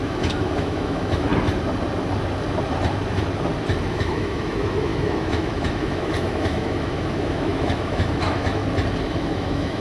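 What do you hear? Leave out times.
Indian Railways passenger coaches running on the track as two trains pass each other: a steady rumble with the clatter of wheels over rail joints.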